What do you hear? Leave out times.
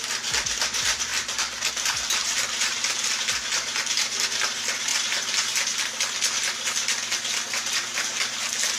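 Metal cocktail shaker shaken hard, the ice inside rattling rapidly and steadily.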